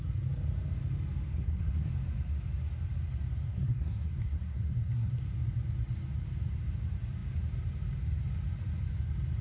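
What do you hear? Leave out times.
Polaris General XP4 1000 side-by-side's engine running at a steady idle, a constant low rumble heard from inside its cab.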